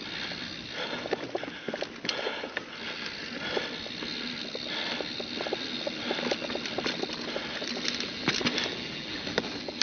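Mountain bike ridden over rough trail: a steady rolling rumble from the tyres, broken by many short sharp knocks and rattles from the bike over bumps.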